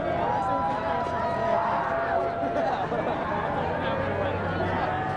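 Crowd of celebrating people on a street, many voices shouting and cheering at once, with several long held shouts overlapping.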